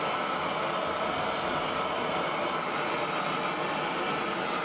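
MAPP gas hand torch burning steadily as its flame heats a brass fitting on copper pipe, shut off suddenly near the end.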